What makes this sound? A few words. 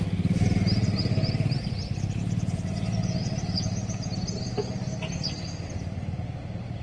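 engine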